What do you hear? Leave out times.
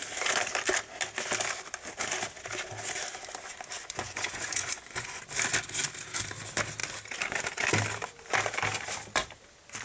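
Cardboard box being opened by hand and its contents slid out: irregular rustling, scraping and clicking of cardboard and packaging.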